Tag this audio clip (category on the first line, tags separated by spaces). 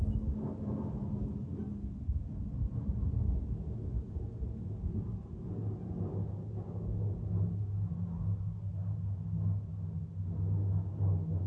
Sound effects > Vehicles
aeroplane aircraft airplane aviation engine flight flying jet jumbo pilot plane